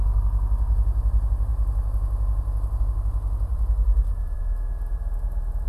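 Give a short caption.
Single-engine light aircraft's piston engine and propeller running steadily at low taxi power, heard from the cockpit as the plane lines up on the runway.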